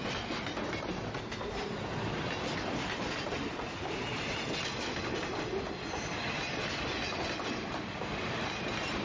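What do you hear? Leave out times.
Loaded stone cars of a freight train rolling past close by: a loud, steady rumble with the wheels clicking and clacking over the rails.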